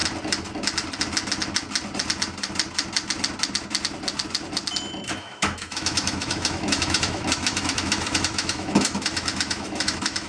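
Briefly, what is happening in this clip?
1960 Olympia SG-1 standard manual typewriter being typed on fast: a rapid clatter of typebars striking the platen.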